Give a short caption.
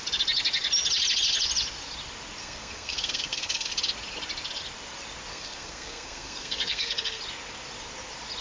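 Songbirds singing.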